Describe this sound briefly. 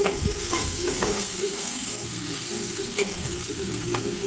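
Potato and vegetable pieces frying with a steady sizzle in an aluminium pot while a slotted metal spoon stirs and scrapes them.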